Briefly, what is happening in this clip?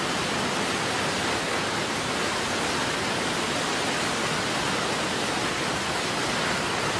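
Waterfall rushing steadily: an even, unbroken wash of noise from low to high pitches that does not change.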